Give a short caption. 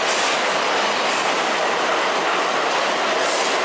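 R42 subway refuse train running out of the station into the tunnel: a steady, loud rumble of steel wheels on rail, echoing in the underground station.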